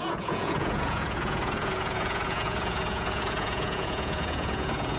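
A tractor engine runs steadily with a rapid knocking beat, slightly louder in the first second, for the miniature toy tractor driving across sand.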